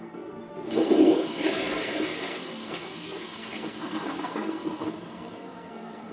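Toilet flushing: the water starts with a sudden loud rush about half a second in, then keeps swirling and draining steadily, easing off near the end.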